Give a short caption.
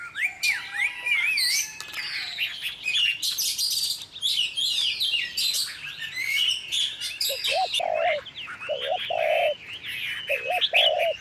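A chorus of small birds chirping and twittering.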